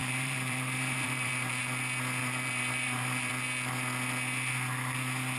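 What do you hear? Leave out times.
Electric motor and propeller of a Parkzone T-28 Trojan RC plane running at wide-open throttle, heard from a camera mounted on the plane: a steady, even drone that holds one pitch throughout.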